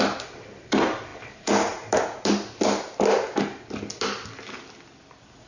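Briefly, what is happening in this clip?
Elmer's-glue glitter slime being stretched, folded and pressed by hand.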